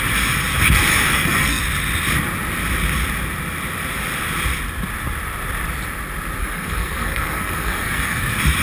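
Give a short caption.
Airflow rushing over the GoPro's microphone in paragliding flight: steady wind noise with low buffeting.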